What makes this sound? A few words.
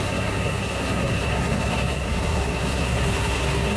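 skid steer engine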